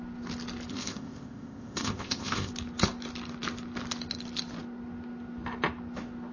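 Small plastic resin and PVC charms being handled, clicking and tapping together in a quick run of light clicks and rustles, then a few scattered clicks near the end.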